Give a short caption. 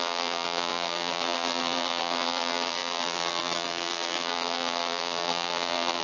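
Benchtop table saw running with a steady, high motor whine, its blade cutting pallet-pine boards.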